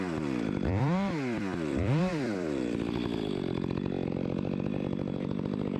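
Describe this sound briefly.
Chainsaw engine running steadily at high revs.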